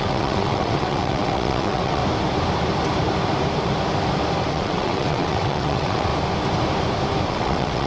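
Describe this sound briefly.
Steady in-flight cockpit noise of a Cessna Citation Latitude business jet: an even rush of air with a faint hum of a few steady tones beneath it, unchanging throughout.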